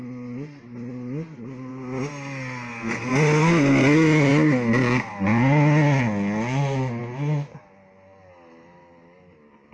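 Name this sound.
dirt bike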